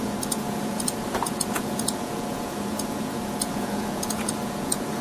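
Scattered faint clicks of a computer keyboard and mouse, a few a second at an uneven pace, over a low steady hum.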